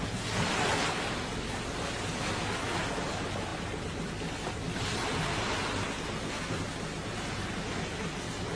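Sea water rushing and splashing against the hull of a fishing boat under way, with wind on the microphone and a low steady hum from the boat. The splashing surges louder about half a second in and again around five seconds.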